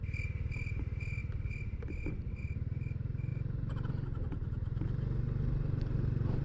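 Small underbone motorcycle (kapchai) engine running steadily at low speed, a little louder in the second half. During the first half a row of about eight short, high beeps sounds at an even pace, about two a second.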